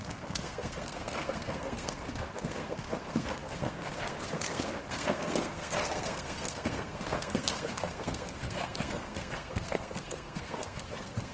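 Hoofbeats of a Quarter Horse gelding under saddle as it travels around on sand arena footing.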